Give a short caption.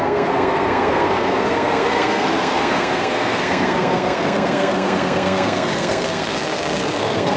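A field of dirt-track racing trucks running at speed around the oval, several engines heard together, their pitch rising and falling as they accelerate and lift.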